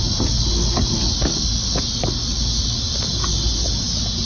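A steady, high-pitched insect chorus, with a few faint light clicks scattered through it.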